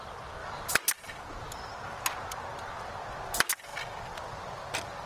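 Staple gun firing staples through wire mesh into a wooden frame: two loud, sharp double snaps, about a second in and about three and a half seconds in, with lighter clicks in between.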